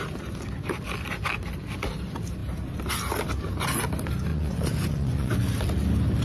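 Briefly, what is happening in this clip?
Cardboard box being cut open with a utility knife and torn apart by hand: a run of short clicks, scrapes and tearing scratches.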